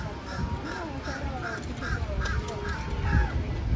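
Birds calling: a rapid run of short, crow-like calls, about three a second, that stops a little before the end, with other gliding bird whistles beneath, over the low rumble of people walking.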